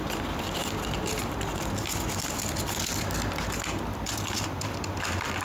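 Paper instruction leaflet being unfolded and handled, crinkling with scattered light clicks. Near the end comes a louder burst of crackling as the clear plastic blister tray is handled.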